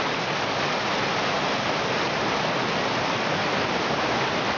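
Small waterfall cascading over rocks into a stream: a steady rush of falling water.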